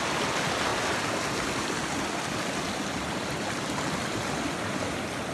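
Fast mountain river rushing over rocks in white-water rapids, a steady, even rush of water.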